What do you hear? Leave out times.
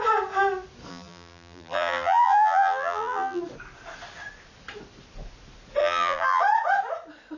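A girl laughing in three bouts, the first sliding down in pitch.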